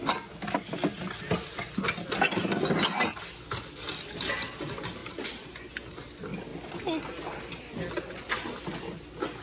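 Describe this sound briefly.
Hard items knocking and clinking as a hand rummages through a plastic tote of glassware and ceramics, in irregular clatters, with indistinct voices in the background.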